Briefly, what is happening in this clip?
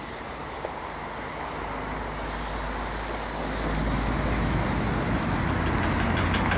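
City road traffic passing on a wide multi-lane avenue, a steady noise that grows louder through the clip.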